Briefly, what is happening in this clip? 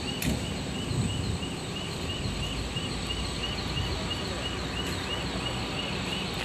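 Diesel power pack of a heavy self-propelled modular transporter running steadily as it creeps forward under a load.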